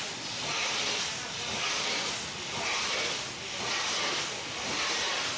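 Steam locomotive drifting slowly into a station, steam hissing from its cylinders in regular chuffs about once a second.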